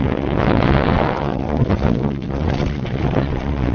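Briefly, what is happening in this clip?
Wind rushing over a helmet-mounted action camera's microphone as a mountain bike rides down a jump trail, with tyre noise on the dirt and frequent knocks and rattles from bumps and landings.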